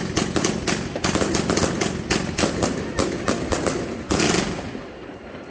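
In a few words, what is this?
fireworks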